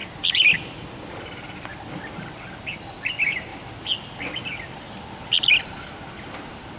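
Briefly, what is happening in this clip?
Red-whiskered bulbuls calling.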